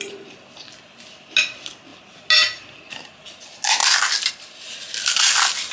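A metal spoon and fork clink twice against a ceramic plate, then a large puffed fried corn snack (dhungre chips) crackles and crunches in several bursts as it is broken apart by hand, starting about three and a half seconds in.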